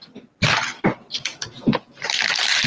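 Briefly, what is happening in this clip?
Foil trading-card pack wrappers crinkling and being torn open.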